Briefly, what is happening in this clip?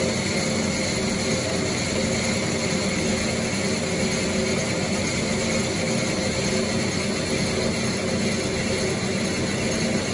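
Colchester Chipmaster lathe running under cut while a tool turns a cast iron flywheel: the machine's steady drive tones under the gritty scrape of the cutting tool.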